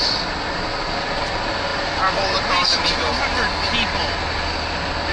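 Car travelling at highway speed: steady road and wind noise heard from inside the moving car.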